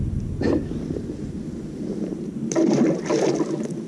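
A largemouth bass being let go back into the lake, with one splash lasting about a second, about three quarters of the way through.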